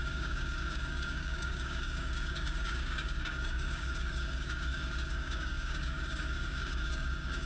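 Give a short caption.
Valtra A95 tractor's diesel engine running steadily under load while powering a Woods BB84X rotary cutter through brush. A constant high whine sits over the low engine rumble.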